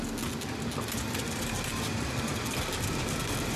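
Golf cart driving along a paved path: a steady low rumble from its running gear and tyres, with scattered light clicks and rattles.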